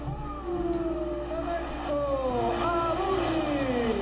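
Old TV broadcast sound of a football goal celebration: stadium crowd noise with long, drawn-out shouts that slide and mostly fall in pitch.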